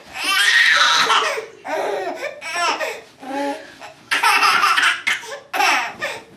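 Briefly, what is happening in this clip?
A baby of about seven and a half months laughing in repeated bursts, with short pauses between them.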